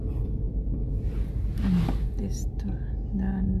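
Soft, low speech, a few murmured words, over a steady low background rumble.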